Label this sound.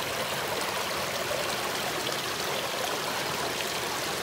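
stream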